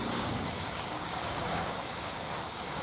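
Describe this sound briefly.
Khanom khrok batter sizzling in a hot, many-cupped pan as it is poured in from a kettle: a steady hiss.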